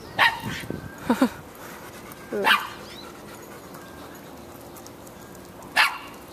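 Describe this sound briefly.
Small dog barking in short, sharp, high-pitched yaps, about seven of them at irregular intervals.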